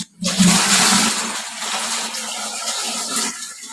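Water poured from a plastic bucket into a plastic watering can: a splash at first, then a steadier running pour that fades and stops about three and a half seconds in.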